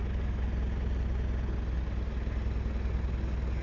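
Safari vehicle's engine idling steadily, a low even rumble.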